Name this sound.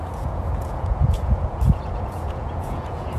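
dog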